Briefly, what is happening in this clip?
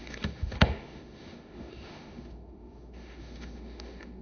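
Zipper of a fabric bag being pulled, with rustling and handling of the bag and its contents and several sharp clicks.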